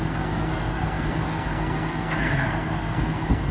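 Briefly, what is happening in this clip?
Diesel engine of a 2006 International 4300 truck running steadily, powering the Manitex SX57 sign crane while its boom is raised.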